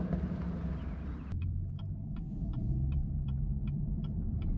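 Camaro 2SS's V8 idling with a steady low hum. About one and a half seconds in, a turn-signal indicator starts ticking evenly, close to three clicks a second, over the idle.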